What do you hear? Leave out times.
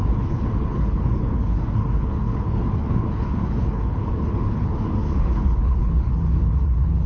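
Boeing 737-800's CFM56-7B jet engines running at taxi power, heard from inside the cabin: a loud, steady rumble with a steady whine and slowly shifting low engine tones.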